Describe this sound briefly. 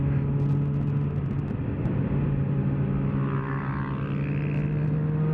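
Yamaha XJ6's 600 cc inline-four engine heard on board while riding. It runs steadily in gear.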